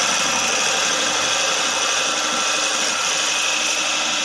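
Small metal lathe running while a boring tool cuts a shallow 20 mm bore into the end of a spinning wooden workpiece: a steady motor hum under a continuous cutting hiss.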